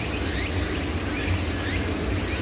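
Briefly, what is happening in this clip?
Outdoor ambience.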